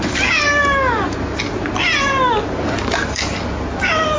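Domestic cat meowing three times, each meow falling in pitch. A couple of short clicks come between the meows.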